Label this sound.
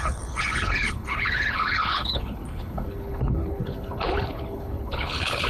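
water splash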